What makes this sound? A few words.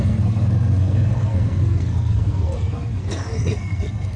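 crowd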